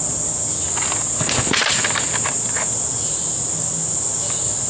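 Steady high-pitched insect chorus, with a cluster of sharp clicks or snaps about one and a half to two seconds in.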